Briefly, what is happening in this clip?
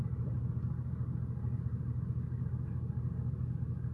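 A steady low mechanical hum from a running machine, unchanging throughout.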